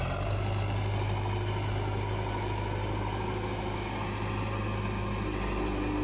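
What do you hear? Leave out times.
Diesel engines of a JCB backhoe loader and a tractor running steadily, the JCB's engine working harder as it lifts its loader bucket.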